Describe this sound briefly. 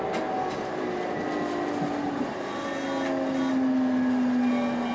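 Onboard running sound of a JR East 701 series electric train: the GTO-thyristor VVVF inverter and traction motors hum in steady tones over wheel and rail rumble.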